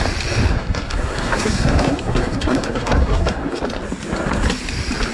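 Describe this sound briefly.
Mountain bike rattling and clattering down a rough singletrack descent, with tyres rolling over dirt, roots and stones and a low rumble underneath, a dense run of small knocks.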